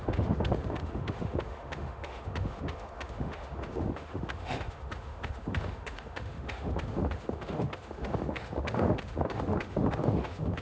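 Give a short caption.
Running footsteps crunching on a gravel path in a quick, even rhythm.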